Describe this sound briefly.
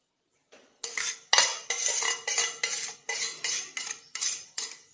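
A steel spoon scraping and clinking against a stainless steel plate and bowl as paste is knocked off into the bowl. A few scrapes come first.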